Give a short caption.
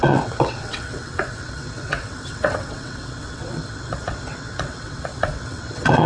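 Spoon stirring and scraping minced lamb and potatoes in a cooking pot over a steady low sizzle, with scattered clinks against the pot.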